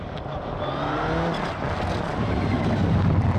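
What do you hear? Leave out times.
Rally car engine at high revs approaching and passing close, its pitch rising as it nears. As it pulls away, the engine note is mixed with a rapid crackling.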